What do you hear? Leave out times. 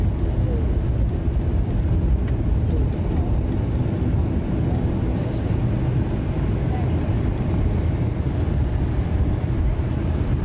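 Cabin noise of an ATR 72-600's Pratt & Whitney PW127 turboprops running at low power while taxiing.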